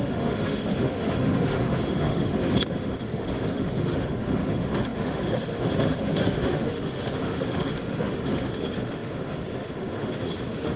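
Steady rumble of a vehicle driving on a dirt road, heard from inside the cabin: tyre and road noise mixed with the engine, with small rattles and one sharp click about two and a half seconds in.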